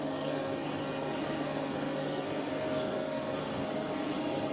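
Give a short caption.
Scharmann Heavycut 3.2 floor-type boring machine running.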